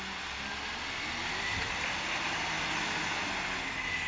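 Side-loader recycling truck's engine running under load as the truck pulls away, its pitch rising over the first couple of seconds, with a single sharp thump just under two seconds in.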